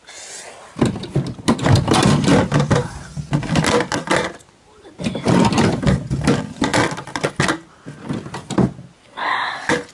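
Packaging and parts of a goal-net kit being handled and pulled out: bursts of rustling with many quick clicks and knocks, in two long spells with a short scrape near the end.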